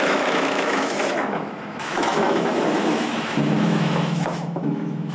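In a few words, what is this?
scraping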